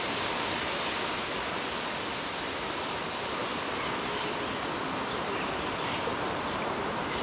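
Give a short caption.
Steady rushing outdoor noise, like flowing water.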